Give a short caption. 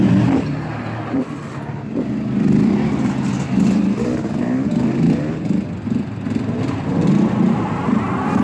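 A car's engine revving hard while its tyres squeal and skid through a burnout. The engine pitch rises and falls again and again.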